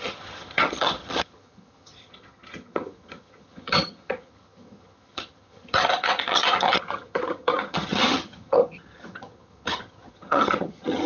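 Intermittent clinks, knocks and scrapes of small brass and steel machine parts and tools being handled and fitted together on a wooden base, with a short clattering stretch in the middle and a brief metallic ping about three and a half seconds in.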